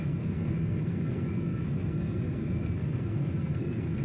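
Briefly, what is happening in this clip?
Jet airliner cabin noise in flight, heard at a window seat over the wing: a steady, loud rumble of the engines and rushing air, with a faint steady high tone above it.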